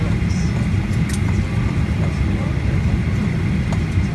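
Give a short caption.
Airliner cabin noise on the ground: a steady low rumble of the engines and air conditioning with a thin steady whine, as the jet taxis.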